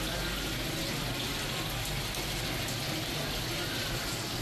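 Steady rush of running water with a low hum underneath.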